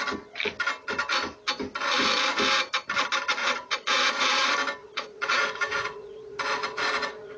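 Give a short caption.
CNC engraving machines cutting into polished black granite: the engraving tool scratches the stone in irregular stop-start bursts of rasping, with a steady stepper-motor hum beneath.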